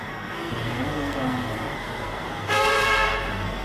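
A vehicle horn sounds once near the end, a short steady blast of about half a second.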